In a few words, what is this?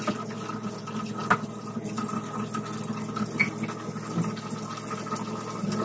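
frying food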